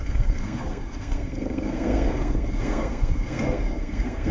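ATV engine running at low throttle as the quad crawls over a rough trail, with a short louder burst near the end.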